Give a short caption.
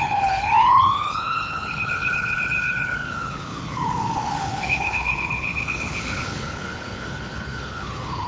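Street traffic hum.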